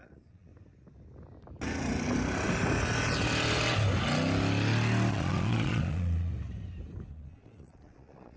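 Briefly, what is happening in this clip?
Off-road pickup truck engine revving hard as the truck drives and climbs through dune sand, its pitch repeatedly rising and falling in three long bursts with brief lulls between.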